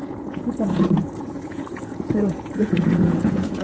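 Low, indistinct voices over a wooden paddle stirring thick mole paste as it fries in lard in a glazed clay cazuela, with a few soft knocks.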